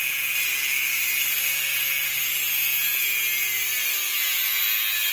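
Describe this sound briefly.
Handheld electric angle grinder with a cutting disc cutting through steel angle bar, with a steady high whine.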